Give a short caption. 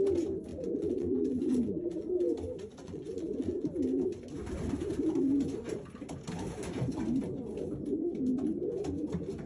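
Domestic pigeon cooing: low, warbling coos that go on almost without pause.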